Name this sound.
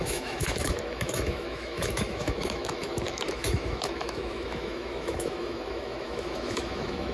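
handling noise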